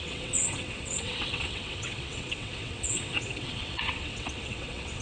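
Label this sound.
deer feeding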